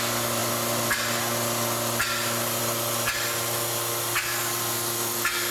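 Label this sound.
blow-off valve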